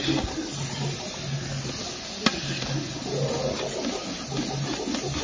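Masala sizzling in a large metal pot as raw chicken pieces are stirred through it with a long steel ladle, with one sharp clink of the ladle against the pot about two seconds in. A low hum pulses on and off about twice a second underneath.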